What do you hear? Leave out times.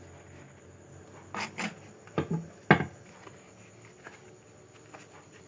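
Cardboard and paper mailer being pried open by hand and with a snap-off cutter blade: scattered rustles, scrapes and light taps.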